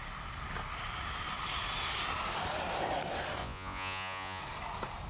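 Electric short course RC truck with a brushless motor driving over rough ground: an uneven hiss of tyres and drivetrain that rises and falls, with a low rumble and scattered short knocks from bumps.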